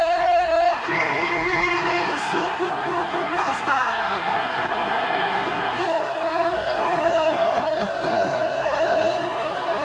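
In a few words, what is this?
commentator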